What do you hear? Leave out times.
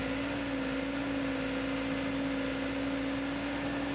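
Caterpillar backhoe loader's diesel engine running steadily under load while the backhoe digs, with a few faint knocks from the bucket working the ground.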